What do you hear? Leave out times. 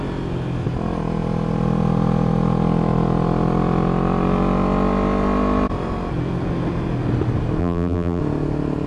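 Kawasaki Ninja 300 parallel-twin engine with an aftermarket exhaust, running under way.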